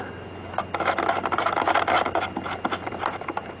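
An antenna being screwed by hand onto an RC transmitter's gold threaded antenna connector: faint scratchy rubbing and light clicks of the threads and fingers, with a couple of sharper clicks.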